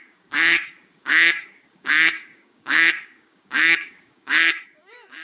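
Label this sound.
duck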